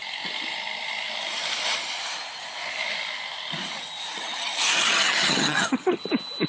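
Dry autumn leaves rustling and crackling as a Chihuahua puppy moves through a leaf pile, getting louder about four and a half seconds in, then a quick run of sharp crunches near the end as leaves are scattered.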